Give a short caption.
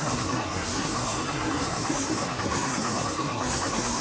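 2011 Nilpeter FB 3300 servo-driven UV flexo label press running in production, the label web feeding through to the rewind.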